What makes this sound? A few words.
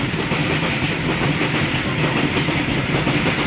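train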